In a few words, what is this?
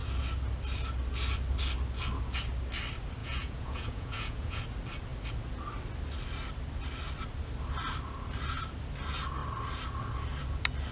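razor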